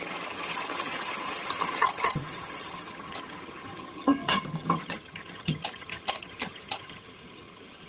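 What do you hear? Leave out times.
A big pot of rice pilaf with raisins and carrots sizzling and steaming as a metal skimmer stirs it, with occasional light clinks of metal on the pot.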